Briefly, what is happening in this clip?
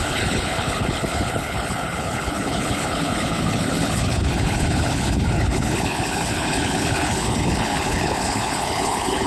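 A John Deere 5100M tractor's diesel engine runs steadily under load, pulling a John Deere 550M round baler that is picking up a windrow of hay.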